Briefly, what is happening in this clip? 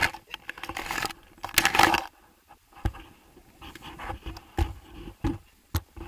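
Wind rushing over an action camera's microphone in flight under a paraglider.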